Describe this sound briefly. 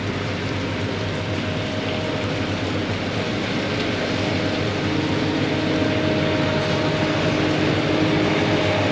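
Steady drone of a working river dredge's diesel machinery and pumps, mixed with the boat's own motors running.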